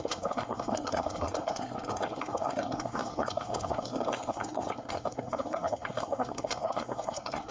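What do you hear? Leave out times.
Fish stew boiling hard in a pot: a steady, dense bubbling made of many small pops.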